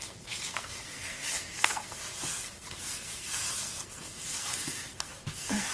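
Hands smoothing and pressing a rolled diamond-painting canvas flat on a table, its paper cover sheet rubbing and rustling softly with faint scattered ticks.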